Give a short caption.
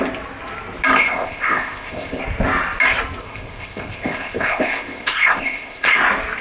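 A spatula stirring chicken and vegetables in a nonstick wok off the heat: continuous soft scraping and shuffling, broken by several sharp knocks against the pan.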